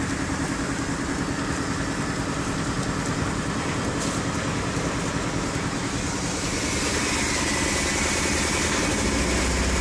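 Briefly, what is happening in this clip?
Yanmar marine diesel running steadily at idle on its first run of the season.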